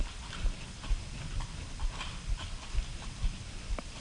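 Horse's hooves moving over sand arena footing: a steady, even beat of dull thuds about twice a second.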